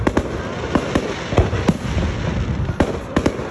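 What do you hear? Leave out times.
Aerial fireworks display: a quick, irregular string of about fourteen sharp shell bursts, several in close pairs and triples, over a low rumble that carries between the bangs.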